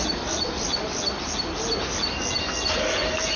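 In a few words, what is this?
animal chirp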